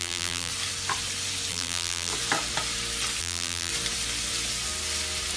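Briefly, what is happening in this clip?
Zucchini noodles sizzling steadily in hot oil in a non-stick frying pan, with scattered clicks and scrapes of the utensil against the pan as they are tossed and stirred.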